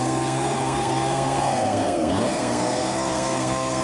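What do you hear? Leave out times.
Small New Paxton two-stroke chainsaw cutting into a jengkol tree trunk.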